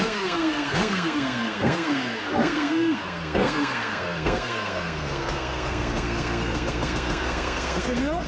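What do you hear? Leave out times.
Two-stroke Derbi AM6 engine with a 100cc 2Fast kit, on a motorcycle making a full-throttle pull on a roller dyno to test ignition advance.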